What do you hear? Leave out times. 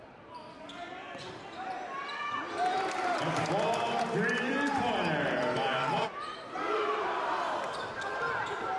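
Live high school basketball game in a gym: a ball bouncing on the hardwood floor, sneakers squeaking, and players and spectators shouting. The sound rises in two louder, busier stretches.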